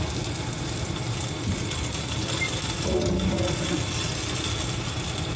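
A gyoza-skin roll frying in oil in a pan: a steady, faint sizzle with small crackles. A short, muffled low thud comes about three seconds in.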